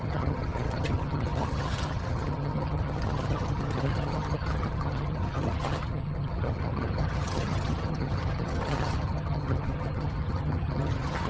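Fishing boat's engine running steadily at trolling speed, a deep rumble, with water and wind noise over it and passing surges of hiss every second or two.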